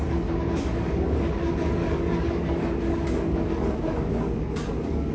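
Alstom Citadis X05 light rail tram running at speed, heard from inside the passenger cabin: a steady low rumble of wheels on rail, with a steady hum that drops away about four seconds in. Three short sharp clicks come through it.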